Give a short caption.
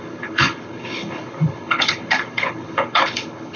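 Clicks and knocks of a desktop PC's steel chassis and drive cage being handled and screwed back together with a small screwdriver.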